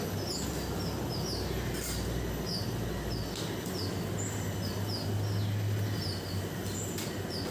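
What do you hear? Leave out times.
Small bird chirping.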